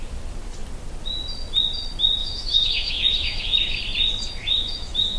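A small songbird singing a quick run of short, high, repeated notes, starting about a second in and stopping near the end, over a steady low rumble.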